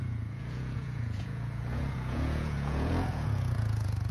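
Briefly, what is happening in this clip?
Polaris ATV engine running and revving up and down as the quad drives through snow, heard from on board, with scraping and clattering noises coming and going.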